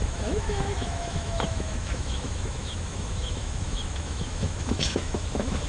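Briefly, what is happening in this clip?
Horses' hooves on dry, packed dirt: an irregular run of steps as the horses walk and trot about.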